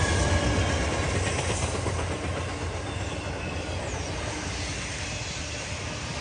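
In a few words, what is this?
freight train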